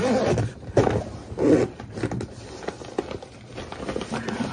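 Zipper of a drone's carrying bag being pulled open.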